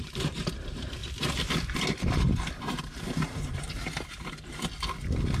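Scraping, rustling and small clicks of a bare arm and hand working in a wet, sand-floored rock crevice while feeling for a lobster, with one louder, lower sound about two seconds in.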